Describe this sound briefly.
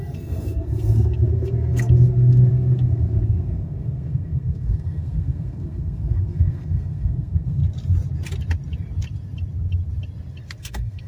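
Car engine and road rumble heard from inside the moving car's cabin.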